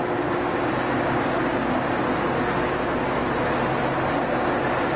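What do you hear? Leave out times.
Steady machinery hum with a thin, high whine over it, from running shop equipment.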